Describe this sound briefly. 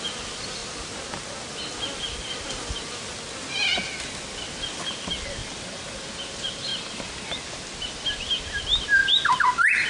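Wild birds chirping and calling.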